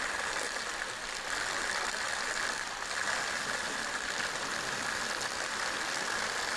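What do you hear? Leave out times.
Steady rush and splash of water pouring from a row of inlet pipes into a concrete trout raceway.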